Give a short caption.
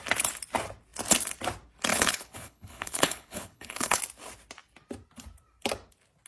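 Thick slime being stretched, squeezed and kneaded by hand, crackling and popping as air pockets burst. The crackles come in three long bouts of rapid sharp pops with quieter gaps.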